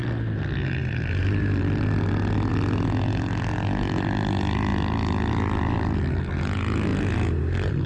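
Small single-cylinder four-stroke pit bike engine running fairly steadily, with only slight changes in pitch.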